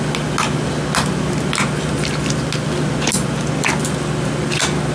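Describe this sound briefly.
Clear slime being squeezed and folded by hand, giving sharp pops and clicks at irregular intervals, with a steady low hum underneath.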